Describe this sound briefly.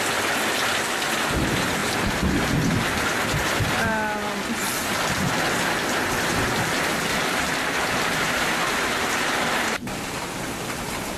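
Heavy rain hissing steadily.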